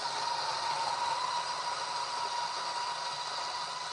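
Turin DF83v 83 mm flat-burr electric grinder's motor and burrs grinding espresso beans into a portafilter: a steady whirring hiss with a high, even hum, very quiet for a grinder.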